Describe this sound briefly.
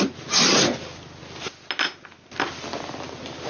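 Flexible-shaft rotary tool with a small wire wheel brushing a small metal knife part.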